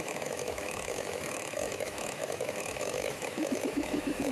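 Electric mixer running steadily, beating cake batter after the sour cream has gone in.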